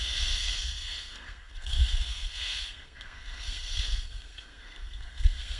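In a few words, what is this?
skis on snow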